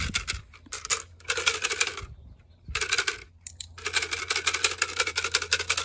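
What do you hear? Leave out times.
Clatter stick shaken in repeated bursts of rapid, dry rattling.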